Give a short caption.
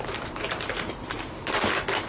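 A run of close, irregular clicks and rustles near the microphone.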